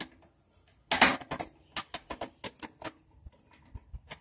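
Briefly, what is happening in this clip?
Scattered light clicks and taps of a handle and screw being fitted and lined up against the steel firebox of a Char-Broil portable gas grill, in small clusters with short gaps between.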